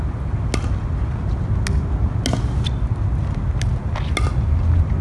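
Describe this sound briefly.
A plastic pickleball being struck with plywood paddles and bouncing on an asphalt court.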